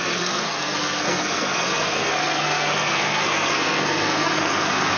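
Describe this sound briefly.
The diesel engine of a 1996 John Deere 710D backhoe loader idling steadily.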